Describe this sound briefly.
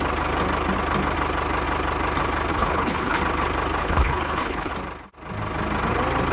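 Tractor engine running with a steady, rapid knocking beat.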